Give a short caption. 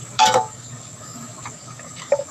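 Thin tin-can sheet metal being handled and snipped with scissors.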